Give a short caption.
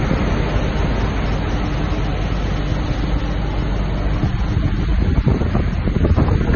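Wind buffeting the microphone over a steady rush of sea, with a low rumble underneath.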